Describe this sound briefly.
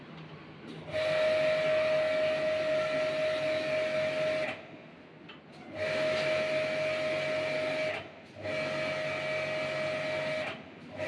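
Pressure washer spray gun jetting water into an air conditioner's indoor unit in five bursts.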